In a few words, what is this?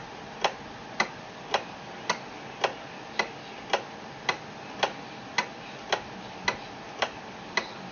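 wall clock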